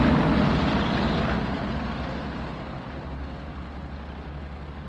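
Engine and road noise of the vehicle the camera rides on, a steady rushing rumble that fades away gradually.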